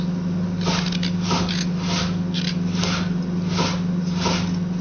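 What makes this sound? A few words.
knife scraping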